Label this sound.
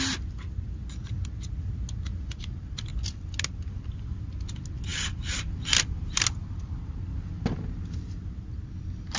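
cordless drill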